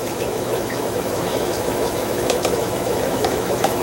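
Steady trickling, bubbling water from aquarium equipment, with a few light clicks of a metal spoon against plastic culture tubs.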